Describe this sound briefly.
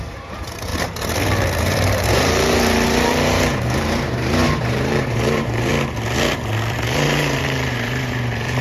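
Monster truck engine revving.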